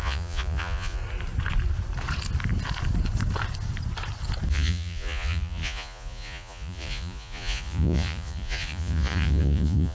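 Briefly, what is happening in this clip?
Footsteps crunching on a dry dirt path at walking pace, with wind buffeting the microphone in uneven low gusts.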